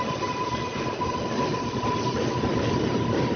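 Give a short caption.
New York City Subway R143 cars on the L line pulling out and gathering speed, getting louder throughout. The traction motors give a steady whine.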